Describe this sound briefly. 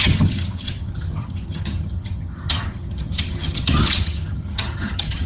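Two dogs play-fighting, a large yellow dog and a small scruffy terrier-type dog: irregular short dog vocal noises and scuffling on a hardwood floor. A few heavier thumps.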